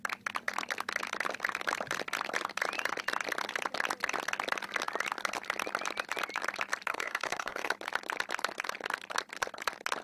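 Audience applauding: many hands clapping in a dense, steady patter that breaks out suddenly.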